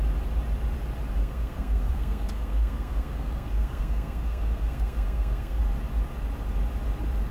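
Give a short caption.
Freight train cars (tank cars and covered hoppers) rolling past, heard from inside a car as a steady low rumble.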